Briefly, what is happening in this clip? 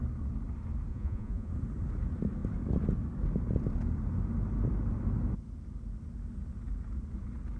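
A Nissan Note e-Power being driven: a steady low drone of road and drivetrain noise with scattered low thumps.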